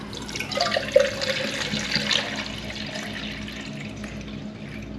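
Water poured from a plastic bottle into a Jetboil Flash cooking cup, a continuous splashing trickle as the cup fills toward its fill line.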